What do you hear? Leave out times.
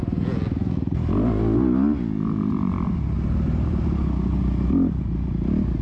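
2021 Honda CRF250RX's single-cylinder four-stroke engine being ridden, heard from the rider's position, its revs rising and falling again and again with the throttle.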